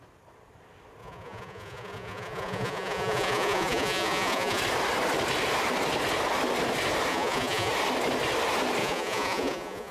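Double-deck electric passenger train approaching and passing close at speed. The wheels clatter rapidly over the rail joints for about six seconds, and the noise falls away quickly as the last car goes by, near the end.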